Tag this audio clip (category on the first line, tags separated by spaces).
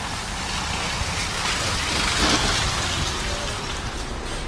Sound effects > Vehicles
bus tires